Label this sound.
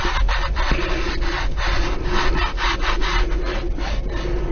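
rubbing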